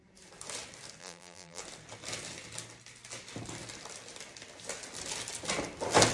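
Packaging crinkling and rustling as it is handled, starting about half a second in and getting louder near the end.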